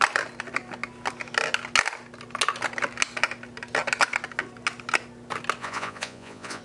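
Plastic makeup bottles and compacts clicking and knocking against each other as a hand rummages through and rearranges them in a makeup kit case: many quick, irregular light clicks, over a faint steady hum.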